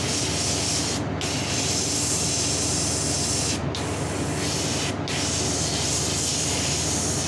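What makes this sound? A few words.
airbrush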